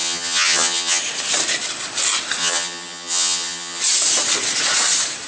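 Pages of a paper booklet being turned by hand: a few soft crisp flicks early on, then longer rustles of paper sliding over paper in the second half.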